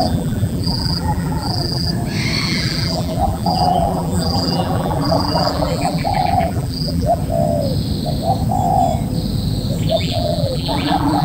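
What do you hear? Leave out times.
Spotted dove cooing.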